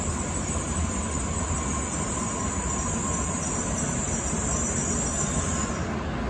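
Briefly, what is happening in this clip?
N700-series shinkansen train rolling slowly through the station, a steady low rumble with a faint whine.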